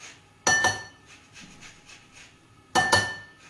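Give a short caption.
A metal zester/grater knocking against the rim of a bowl as orange zest is grated into it.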